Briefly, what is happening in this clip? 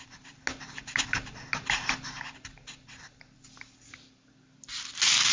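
Felt-tip marker scratching on paper close up as a mandala is coloured in, in short strokes with quiet gaps. There are louder stretches of scratching and paper rustling a few times.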